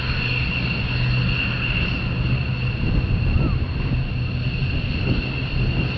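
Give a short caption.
C-17 Globemaster III jet transport flying overhead.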